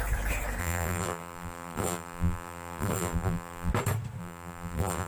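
Kitchen knife chopping ears of corn into pieces on a table: a series of sharp knocks roughly once a second, five or six in all.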